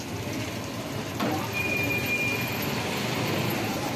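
Street traffic ambience: a steady mix of vehicle engines and road noise, with a sharp knock about a second in and a brief, thin, high steady tone a little later.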